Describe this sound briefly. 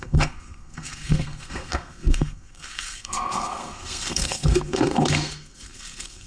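Hand work on a motorcycle engine: irregular clicks and knocks of tools and metal and plastic parts, with rustling between them.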